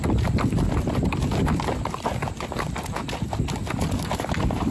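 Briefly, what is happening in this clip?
Hooves of several walking horses clip-clopping on a dirt and gravel road, a steady overlapping patter of footfalls.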